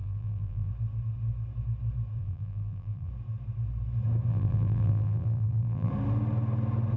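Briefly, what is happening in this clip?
4x4 pickup truck engine idling with a steady low note.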